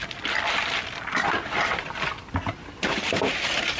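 Crinkly plastic and paper wrapping rustling as items are unwrapped and lifted out of a cardboard box, with irregular small crackles.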